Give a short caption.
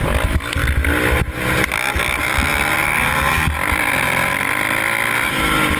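Dirt bike engine racing, heard close up from a camera mounted on the bike.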